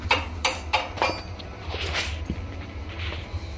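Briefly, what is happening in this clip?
Wooden rolling pin rolling dough on a round wooden board (chakla), with irregular knocks and clicks of wood on wood and short swishes. A steady low hum runs underneath.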